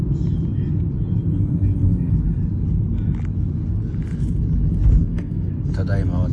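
Car on the move, a steady low road and engine rumble heard from inside the vehicle.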